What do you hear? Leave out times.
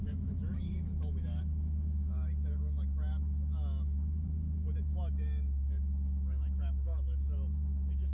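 Cammed 5.3 L V8 (BTR Stage 4 truck cam, headers) of an LS-swapped pickup running under way, heard from inside the cab, its pitch changing several times as it drives and shifts through the 4L80E's gears.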